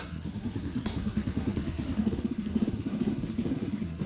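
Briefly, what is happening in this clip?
Honda RC45's 750 cc V4 engine being started from cold with the choke fully out.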